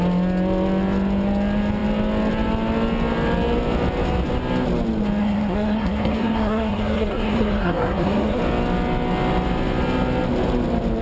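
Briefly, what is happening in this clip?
Engine of a Peugeot 106 Group N rally car heard from inside the cabin, driven hard at high revs, with the revs falling and climbing again several times as the car shifts gear and brakes for corners.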